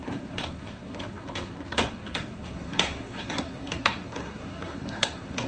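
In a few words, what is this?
ceiling fan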